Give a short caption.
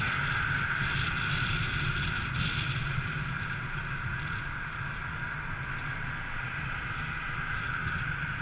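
Steady wind and road noise from riding along a road.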